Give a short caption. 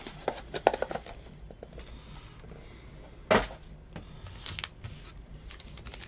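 Foil trading-card pack wrappers being handled and crinkled.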